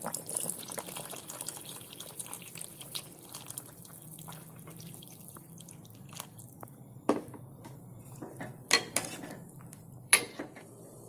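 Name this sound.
boiling pot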